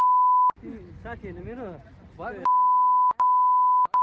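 Loud, steady, single-pitch censor bleep tone dubbed over speech. It sounds for under a second at the start, then after about two seconds of talking it returns and runs on with a brief break.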